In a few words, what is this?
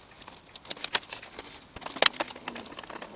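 folding table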